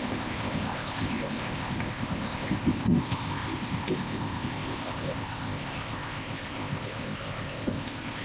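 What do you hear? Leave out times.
Steady running water from a stingray pond's water circulation, under a constant low hum.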